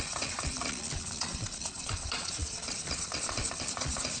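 Wire whisk stirring a thickening cheese cream sauce in a pot, its wires ticking quickly and unevenly against the pan.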